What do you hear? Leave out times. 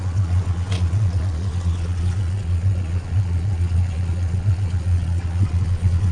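Boat under way: the motor's steady low drone with water rushing along the hull.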